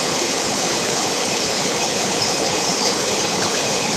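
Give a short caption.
Steady hiss of aquarium aeration, air bubbling through the tank water, with a faint steady high whine over it.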